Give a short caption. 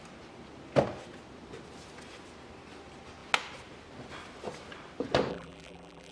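Hard plastic air filter housing and intake ducting of a Skoda Octavia 1.2 turbo engine being unclipped and pulled off by hand.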